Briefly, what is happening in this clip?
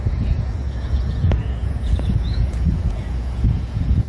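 Outdoor ambience: a steady low rumble with a few short, high bird chirps scattered through it.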